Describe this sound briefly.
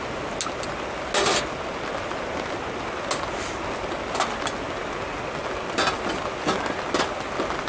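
Wood campfire crackling: a steady hiss broken by irregular sharp pops and snaps.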